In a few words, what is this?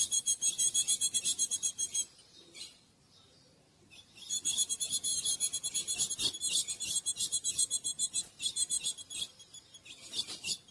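grosbeak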